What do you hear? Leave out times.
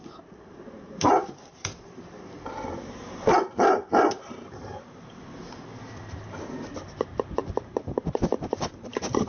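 Bernese Mountain Dog barking in grumpy protest.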